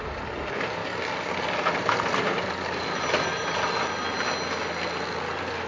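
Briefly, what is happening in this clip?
Bobcat compact track loader running and driving across a gravel yard, its engine a steady low hum.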